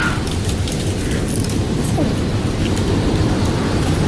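A few faint clicks of knives working against mussel shells, over a steady low background noise.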